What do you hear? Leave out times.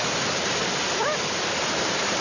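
Waterfall pouring into a rock pool.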